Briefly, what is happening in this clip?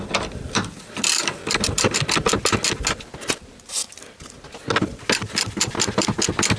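Ratchet wrench clicking in quick runs as the stabilizer bar bushing bracket bolts are turned, among clinks and knocks of metal tools and parts being handled.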